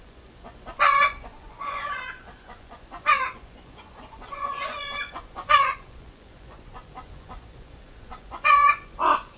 Symondsbury, UK - Chicken and Crow Chorus
Chicken and Crow Chorus, Quarr Lane, Symondsbury
Walking up one of West Dorset's iconic sunken lanes, we were suddenly assailed by a curious chorus of birds
Bridport, UK, 18 July 2016